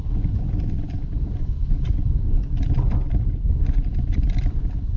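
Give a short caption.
A vehicle engine running steadily under a heavy low rumble, with frequent knocks and rattles from riding over rough trail.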